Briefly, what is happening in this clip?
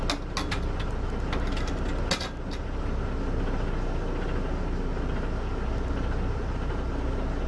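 Fishing boat's engine running with a steady low rumble.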